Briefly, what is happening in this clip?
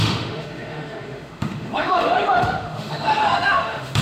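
Volleyball struck by hand.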